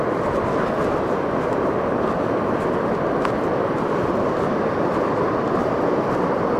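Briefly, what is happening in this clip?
Steady, unbroken roar of ocean surf along a sandy beach.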